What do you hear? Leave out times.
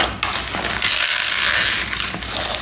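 Clear slime full of foam beads being stretched, folded and squeezed by hand: irregular crackling and popping.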